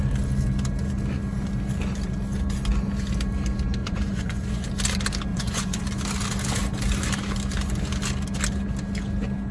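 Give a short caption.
Crunching and chewing of a hard-shell taco, with a paper wrapper crinkling and rustling now and then, in short scattered bursts over a steady low hum in a car's cabin.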